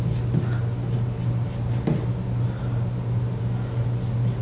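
A painting spatula scraping and spreading acrylic paint in light strokes, a run of them near the start and again near the end, over a steady low hum.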